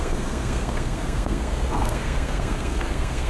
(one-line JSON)
{"title": "cologne, mediapark, gang zwischen gebäuden", "date": "2008-09-19 19:03:00", "description": "gang auf steinboden zwischen halligen steinverkleideten höheren neubauten\nsoundmap nrw:\nprojekt :resonanzen - social ambiences/ listen to the people - in & outdoor nearfield recordings", "latitude": "50.95", "longitude": "6.95", "altitude": "52", "timezone": "Europe/Berlin"}